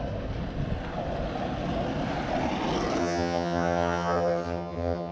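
Engine noise of a passing vehicle, swelling to its loudest about four seconds in and then falling away quickly, over steady outdoor noise.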